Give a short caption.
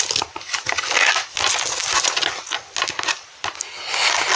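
Handling noise from dolls and toys being moved about a plastic toy castle: irregular rustling and crinkling with scattered clicks and knocks.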